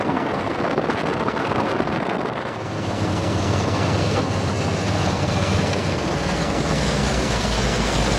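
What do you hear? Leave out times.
Wind buffeting the microphone and rushing water on a powerboat under way.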